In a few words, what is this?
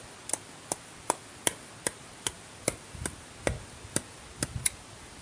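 hand tool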